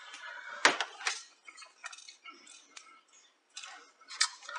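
Light clicks and clinks of small hard objects being handled on a workbench, with two sharper clicks about a second in.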